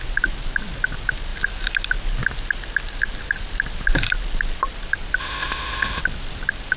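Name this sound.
underwater camera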